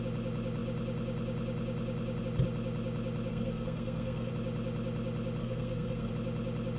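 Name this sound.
floppy drive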